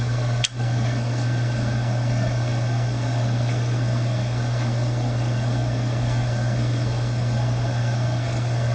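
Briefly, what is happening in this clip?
Steady, loud, low electrical hum of running equipment.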